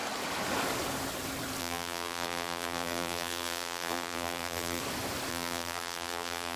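Ocean surf: a rushing wash of waves that swells and fades several times, with a faint steady hum underneath, cutting off abruptly near the end.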